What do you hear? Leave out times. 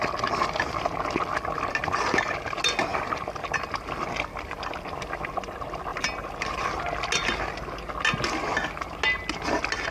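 A metal ladle stirring a pot of boiling curry in an aluminium cooking pot, clinking and scraping against the pot's sides at irregular moments over the steady bubbling of the pot.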